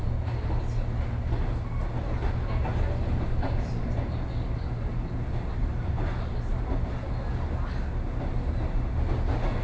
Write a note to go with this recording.
from Puxin Station to Yangmei Station, Sony PCM D50+ Soundman OKM II